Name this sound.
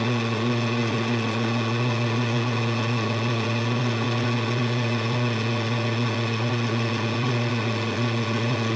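lathe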